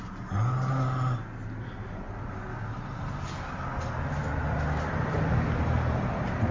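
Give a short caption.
Low mechanical hum with rushing air from a large ventilation blower and its motor.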